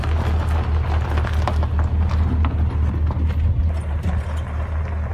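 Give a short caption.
A vehicle engine running low and steady while tyres crawl over a rocky dirt track, stones crunching and clicking under them in scattered knocks.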